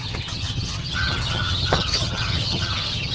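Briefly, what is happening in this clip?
Birds chirping: a dense, continuous chorus of high chirps, with a short call repeated in quick little runs of notes again and again.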